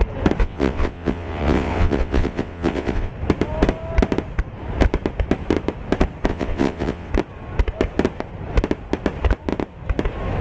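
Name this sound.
fireworks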